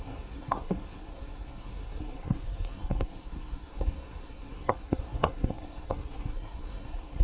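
Irregular clicks and light knocks, about ten, as a small plastic SJ4000 action camera is handled, turned over and set down on a wooden table, over a steady low hum.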